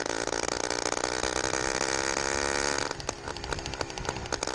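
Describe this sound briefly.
Small two-stroke motorized-bicycle engine running under way.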